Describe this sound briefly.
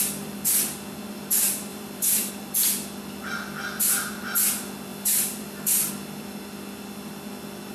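Aerosol spray-paint can spraying black paint onto car trim in several long bursts over the first part.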